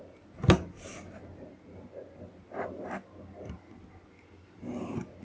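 Curved wooden ruler and pen handled on a paper notebook: a sharp knock about half a second in, then softer taps and scrapes as the ruler is shifted and lines are drawn.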